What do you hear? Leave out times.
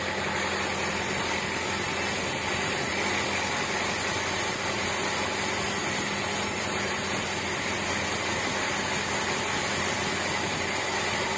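Vertical band sawmill running steadily, its blade sawing along a teak beam on the carriage.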